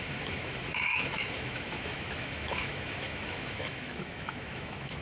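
A metal spoon scraping and clinking against a plate as food is scooped up, with one louder clink about a second in and a few faint taps after it.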